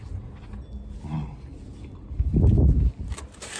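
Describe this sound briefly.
Close-up chewing and small mouth clicks of a man eating a burger.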